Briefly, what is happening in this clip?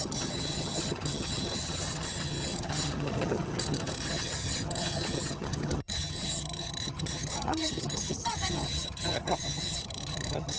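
Level-wind trolling reel being cranked against a heavy fish.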